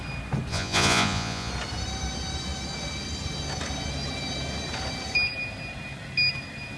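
Vending machine keypad beeping three times as its buttons are pressed: short beeps of the same pitch, about a second apart, near the end. A brief loud knock about half a second in.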